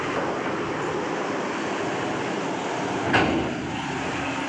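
Mercedes-Benz coach bus running at low speed as it creeps up the ferry's loading ramp, with a single sharp metallic clank about three and a half seconds in.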